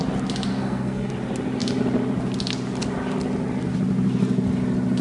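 A steady low hum runs throughout, with scattered light clicks and crackles of someone moving through forest undergrowth.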